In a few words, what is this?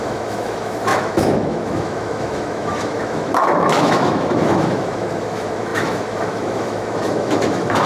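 bowling ball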